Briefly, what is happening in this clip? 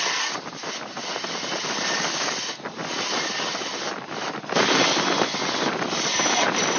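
A lathe tool cutting into a spinning blank of glued bamboo chopsticks and epoxy resin: a steady scraping hiss as shavings come off, broken by brief gaps when the tool eases off the wood.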